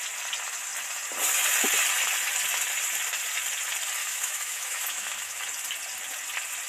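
Onion pieces sizzling in hot oil in a kadai (wok). The sizzle flares louder about a second in, then slowly eases off.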